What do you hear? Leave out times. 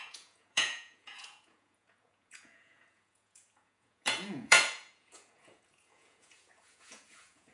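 Knife and fork clinking and scraping on a plate while cutting chicken and rice, in scattered sharp strokes with pauses between.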